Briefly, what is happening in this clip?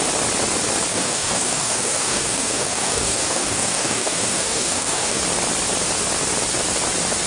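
Steady static hiss with no change in level or pitch; no separate sound from the pour stands out above it.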